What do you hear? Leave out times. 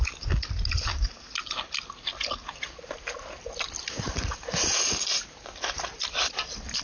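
Close-up sounds of a person eating spicy seafood noodles with vegetables, mushrooms and meatballs: chewing and crunching with many small clicks.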